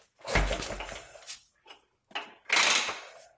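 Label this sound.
motorcycle kick-start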